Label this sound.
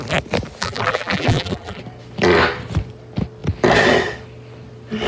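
dog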